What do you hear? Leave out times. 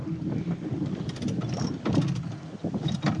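Wind buffeting the microphone aboard a sailboat under sail, over the rush of water past the boat.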